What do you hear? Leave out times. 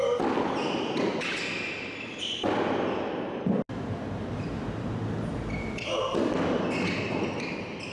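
Tennis balls struck by rackets and bouncing during a rally, with the hits and bounces echoing in a large covered hall.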